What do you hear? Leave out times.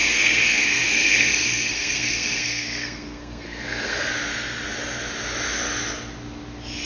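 A man breathing slowly and deeply through the mouth while holding a forearm plank.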